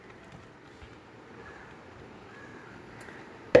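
Dry flattened rice (aval) poured from a plastic bowl into a steel pot of sweet syrup: a faint soft rustle of the flakes. A sharp knock sounds just before the end.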